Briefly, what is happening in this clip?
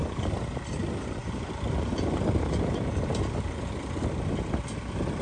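Swaraj 963 FE tractor's three-cylinder diesel engine running steadily under load as it pulls a bed planter through the soil.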